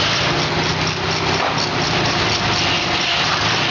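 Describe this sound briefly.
Keck-Gonnerman steam traction engine running steadily while belted to a sawmill, with a continuous rushing hiss that grows stronger in stretches.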